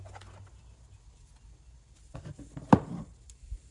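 The plastic engine cover of a Ryobi two-stroke string trimmer is worked loose and lifted off its engine, making faint scattered clicks and knocks of plastic. The sharpest click comes about three seconds in.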